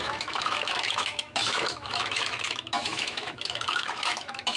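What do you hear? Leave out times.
Green mussel shells clattering and clicking against a metal pan and each other as they are stirred during cooking, a dense run of rattles.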